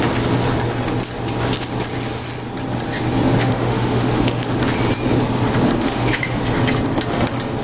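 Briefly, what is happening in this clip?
Hands working on the plastic parts and cables of a partly built direct-to-garment printer: many small clicks, knocks and rattles over a steady hum.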